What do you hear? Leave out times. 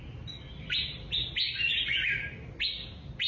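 Red-whiskered bulbul singing.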